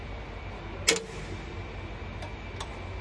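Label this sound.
hand tools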